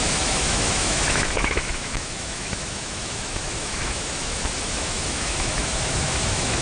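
Wind buffeting the nest camera's microphone: a loud, steady rush with an uneven low rumble, easing slightly about one and a half seconds in, when a couple of brief sharp sounds are heard.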